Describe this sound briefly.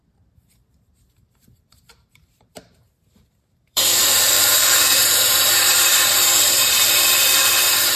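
Bench belt sander running, its abrasive belt grinding the wooden handle scales of a knife.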